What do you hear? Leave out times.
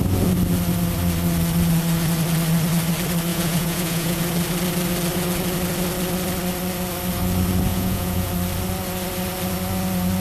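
Blade 350 QX quadcopter's four brushless motors and propellers spinning up and lifting off.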